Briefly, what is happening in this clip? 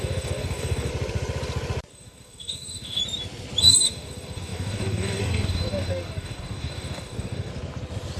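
A small engine running steadily nearby.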